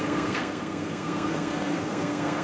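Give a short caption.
Toilet paper cutting machine running, a loud steady mechanical noise.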